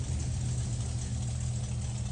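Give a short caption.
Car engine running loudly and revving, its pitch rising and falling in places.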